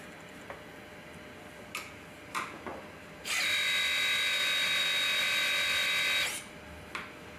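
Hydraulic pump of an RC Volvo EC160E excavator running under load with a loud, steady high whine for about three seconds, starting and stopping abruptly, as the system pressure is tested after turning the relief-valve adjusting screw. A few sharp clicks come shortly before it.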